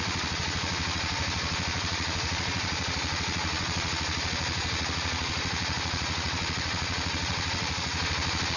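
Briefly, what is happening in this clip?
Horizontal band sawmill running steadily, its blade slicing a board from an albasia (sengon) log over the steady drone of the saw's drive.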